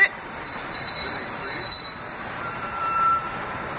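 Street background with a few thin, high-pitched squeals, each held for about a second: metal-on-metal squealing from distant traffic, such as rail wheels or brakes. A short, loud chirp-like sound comes right at the start.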